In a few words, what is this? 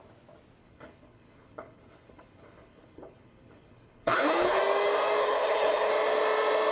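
power drill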